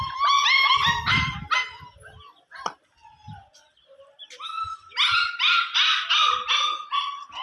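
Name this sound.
animal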